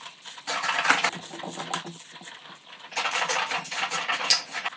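Mouthwash being swished around inside a closed mouth, with wet, irregular sloshing in two spells: one about a second in and another from about three seconds.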